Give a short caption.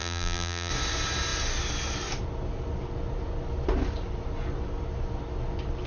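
Cordless drill spinning a small twist bit through a thin plastic microwave door latch.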